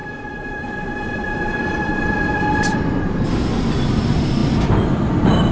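New York City subway train approaching and growing steadily louder. A steady high-pitched squeal runs through the first half, with a sharp click about halfway, then a heavy rumble builds as the train comes close.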